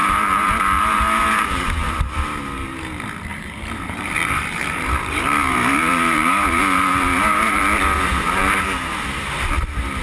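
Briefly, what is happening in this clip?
Motocross bike engine, heard from on board, revving up and down over and over as the rider accelerates and backs off around a dirt track.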